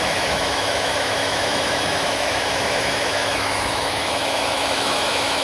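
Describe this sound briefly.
Panasonic hair dryer running steadily: a continuous rush of blown air over a low motor hum.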